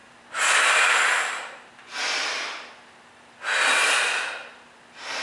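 A woman's deep, audible breaths, inhaling and exhaling in turn in time with yoga movements: four breaths, each about a second long, the first, about half a second in, the loudest.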